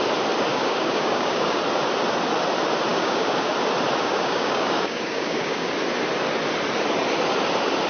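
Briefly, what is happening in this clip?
Stream in spate after heavy rain, its fast, churning muddy current rushing steadily.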